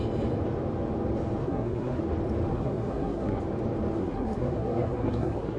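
Diesel railcar running at steady speed, heard from inside the cabin: a constant engine drone with a steady hum over a low rumble.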